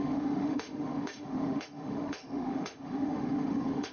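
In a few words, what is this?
hammer on anvil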